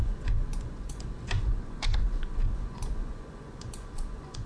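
Irregular short clicks of a computer mouse and keyboard, about a dozen, over a low background hum.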